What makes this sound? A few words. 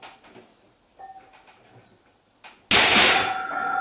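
barbell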